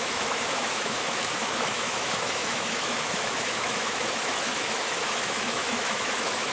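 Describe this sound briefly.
Mountain stream running over rocks, a steady rush of flowing water.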